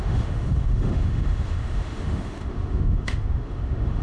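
Wind buffeting the microphone of a rider's camera while cycling, a low uneven rumble, with a brief high squeak about three seconds in.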